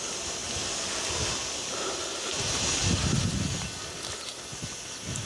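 Wind buffeting the camera microphone in the open air, with an uneven low rumble that swells into a stronger gust about two to three seconds in.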